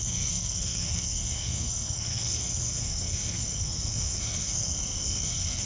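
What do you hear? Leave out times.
Night-time chorus of crickets: a steady high-pitched trilling.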